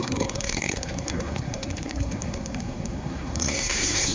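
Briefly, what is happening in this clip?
Fishing reel clicking in rapid runs of fine ticks while a fish is being fought.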